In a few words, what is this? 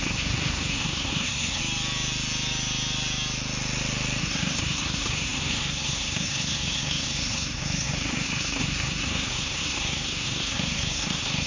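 angle grinder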